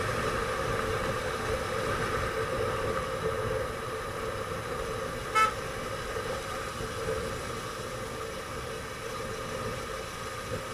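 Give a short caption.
Steady road and engine noise of riding slowly in traffic.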